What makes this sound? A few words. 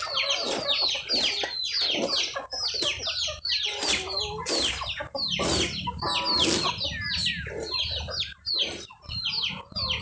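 chicken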